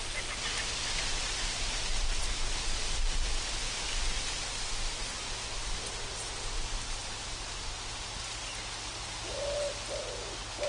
Sound effects > Natural elements and explosions
Birdsong,Wind Noise and Footsteps
Recorded in mono with an SE7
birdsong, nature, wildlife